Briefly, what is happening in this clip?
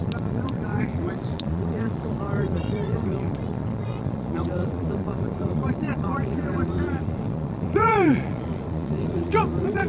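Scattered shouts and calls of players across an outdoor playing field over steady background noise.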